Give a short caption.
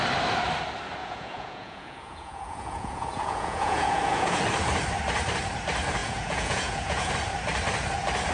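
An Amtrak Acela high-speed electric trainset passes close by at speed: loud rushing wheel and air noise with rapid clickety-clack over the rails.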